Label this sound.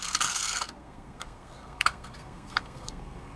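toy cars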